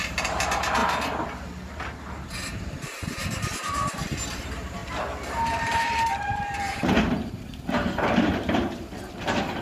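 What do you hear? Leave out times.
Caterpillar tracked hydraulic excavator demolishing a masonry building.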